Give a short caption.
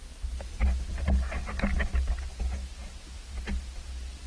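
Underwater handling noise heard through a GoPro's waterproof housing.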